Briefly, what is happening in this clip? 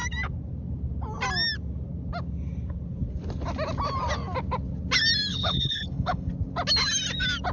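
Gulls calling repeatedly around the hand-held food, many short harsh calls overlapping.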